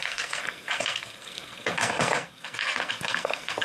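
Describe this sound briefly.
Irregular hard-plastic clicking and clattering as a dog paws and noses a Nina Ottosson Dog Twister treat puzzle, shifting its sliding segments and knocking loose bone-shaped pegs on a wooden floor.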